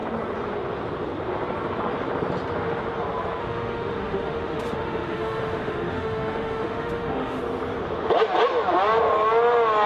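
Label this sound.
race car engine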